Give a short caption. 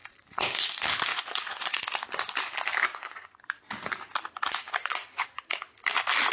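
Crinkling and crackling of Kinder Joy egg packaging handled by fingers: the plastic eggs clatter, and the wrapping and the toy's thin plastic bag crinkle and tear. It comes in bursts of dense crackle.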